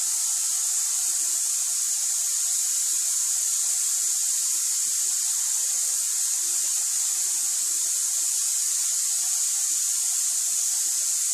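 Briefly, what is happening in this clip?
Airless paint spray gun spraying paint onto a wall: a loud, steady high hiss from the spray tip, held without a break.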